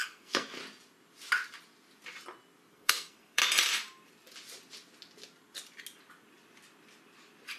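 Chicken eggs being cracked on the rim of a plastic mixing bowl and the shells pulled apart: a series of sharp taps and clicks, the loudest about three to three and a half seconds in, then fainter ones.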